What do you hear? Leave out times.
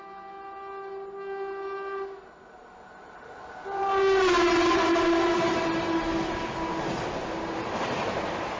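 Electric locomotive's horn sounding as an express train approaches at speed: one blast.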